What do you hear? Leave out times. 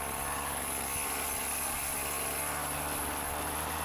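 Murray 2500 string trimmer's two-stroke engine running loud and steady at high speed.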